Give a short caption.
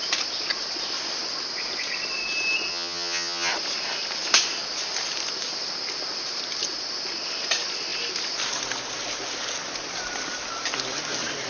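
Rainforest ambience.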